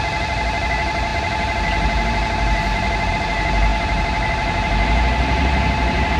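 Level crossing warning bell ringing steadily, over the low rumble of road traffic that swells twice.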